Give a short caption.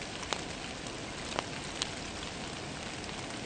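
Steady rain pattering against a window, mixed with a log fire crackling, with sharp pops at irregular moments.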